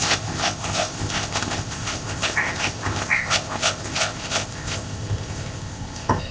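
A spatula stirring and scraping foaming, melting jaggery in a non-stick pan: a faint run of quick scrapes and clicks. Near the end a cat gives a short high meow.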